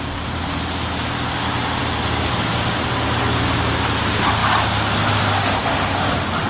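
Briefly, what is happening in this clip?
Heavy Tatra truck diesel engines running and revving on a skid pad.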